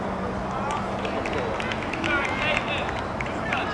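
Voices of players and spectators calling across a soccer field over a steady outdoor hiss, with a few higher calls in the second half.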